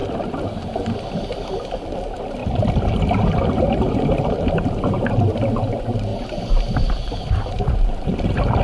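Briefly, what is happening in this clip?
Scuba diver breathing underwater through a regulator.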